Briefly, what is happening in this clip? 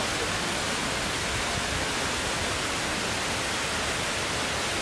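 Steady rushing of Shiraito Falls, many thin curtains of water pouring onto rocks.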